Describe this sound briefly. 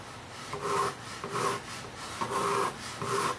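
Pencil sketching on a canvas board.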